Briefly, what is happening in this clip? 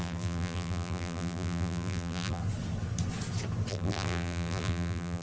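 Scattered faint clicks and taps of small objects being handled on a tabletop, over a steady low room hum.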